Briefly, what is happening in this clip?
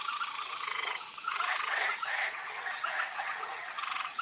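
A domestic cat gives one drawn-out meow, its pitch dipping and rising.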